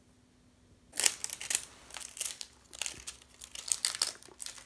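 Plastic packaging crinkling and crackling in quick irregular handling noises as a small toy capsule is picked open by hand, starting about a second in.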